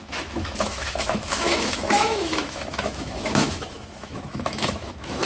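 Cardboard packaging being handled as a box is unpacked: flaps and inserts rustle, scrape and knock, with a few sharper knocks near the middle and end. A brief voice-like pitched sound rises and falls about two seconds in.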